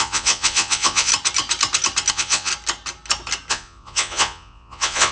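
Air-driven hydraulic pump of a shop press clicking rapidly, about ten clicks a second, while the press forces a bushing out of a transmission sun gear. It stops for about a second near the end, then clicks briefly again.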